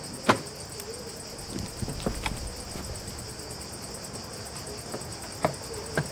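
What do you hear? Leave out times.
Insects trilling steadily in a high, fast chirp, with a few scattered footsteps on hard ground.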